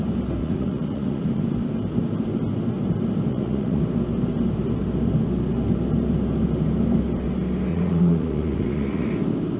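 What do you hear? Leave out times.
Car cabin noise while driving.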